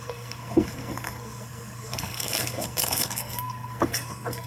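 A drink cup set down on a wooden table with a single knock, then the crackly rustle of a paper burger wrapper being handled as a cheeseburger is lifted out of it.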